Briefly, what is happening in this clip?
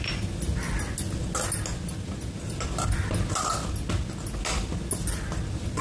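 Hands kneading and smoothing oiled maida dough for bhature in a stainless steel bowl: soft, sticky squelches and slaps of the dough, with irregular light clicks and taps against the steel bowl.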